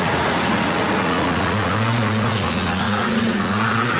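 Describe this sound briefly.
Engine of an old Soviet off-road jeep running steadily under load as it drives through forest mud, its low drone holding a fairly even pitch.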